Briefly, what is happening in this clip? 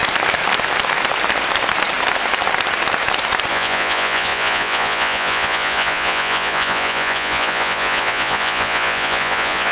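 A large audience in a hall applauding a speaker's remark.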